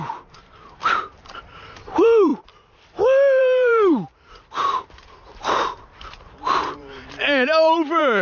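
Men whooping 'woo' several times, with one long held whoop about three and a half seconds in and heavy breathing between the shouts.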